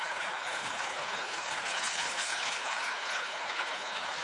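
Container freight train passing: a loud, steady rolling noise of its flat wagons on the rails, with a faint steady whine.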